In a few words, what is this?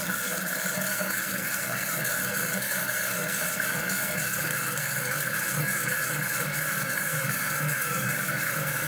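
water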